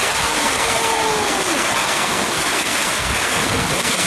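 Bow wave and water rushing along a sailboat's hull under sail, with wind buffeting the microphone. In the first couple of seconds a person's voice is heard in one long drawn-out exclamation that rises and then falls.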